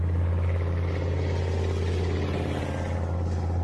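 A Leopard 1-type tracked armoured vehicle drives past over muddy ground. Its diesel engine runs with a steady deep drone that swells briefly about halfway through as it goes by.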